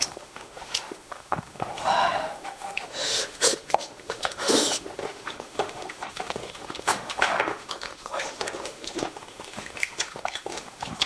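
Close-miked eating: a braised sheep's head being pulled apart by hand and the meat chewed, with many short clicks and a few longer noisy bursts.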